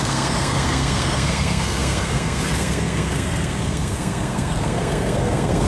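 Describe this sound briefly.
Steady low hum of an engine running.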